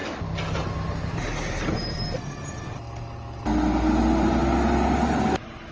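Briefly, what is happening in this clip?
Garbage truck engines and machinery heard in a quick run of short clips, each cutting off abruptly into the next.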